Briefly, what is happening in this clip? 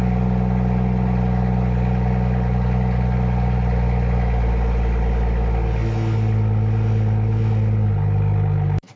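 BMW M2's turbocharged straight-six being started: a brief crank.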